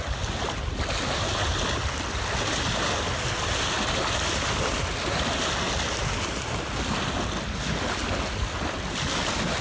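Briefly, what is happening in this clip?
Small wind-driven waves washing onto a gravel lakeshore, with steady wind and gusts buffeting the microphone.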